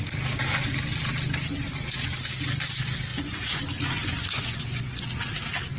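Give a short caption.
Outdoor background.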